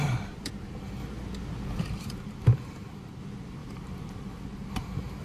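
A few scattered sharp clicks and knocks from plastic wiring connectors and cable being pushed together and handled at an accelerator pedal, the sharpest about two and a half seconds in, over a steady low hum.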